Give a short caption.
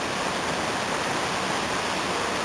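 Waterfall water rushing over rocks through white-water rapids.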